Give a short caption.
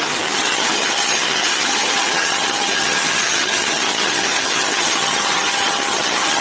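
Electric hair clippers running with a steady buzz while cutting through hair, with an even rasping noise.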